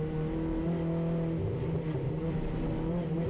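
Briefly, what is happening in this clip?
Renault Clio Cup race car's four-cylinder engine heard from inside the stripped cabin, held at high revs.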